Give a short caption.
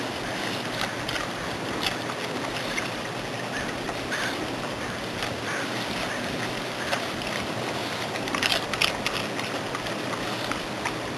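Pea vines and leaves rustling and crackling as a bulldog pushes its head about among them, over a steady background hiss.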